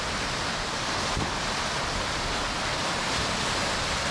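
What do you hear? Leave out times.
Steady rushing of fast open water at a river rapid, running between ice.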